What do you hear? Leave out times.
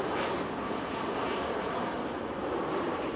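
Twin GE CF6 turbofan engines of a Boeing 767-300ER airliner on final approach.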